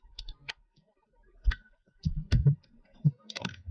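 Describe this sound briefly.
Computer keyboard and mouse clicking: irregular sharp clicks in small clusters, some of them with a dull knock beneath.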